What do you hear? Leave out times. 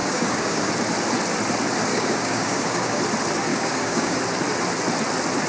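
Steady, even rushing outdoor background noise with no distinct events; the marchers' footsteps do not stand out from it.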